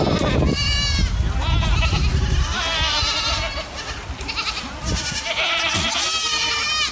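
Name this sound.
goat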